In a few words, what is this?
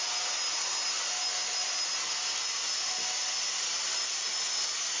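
vacuum cleaner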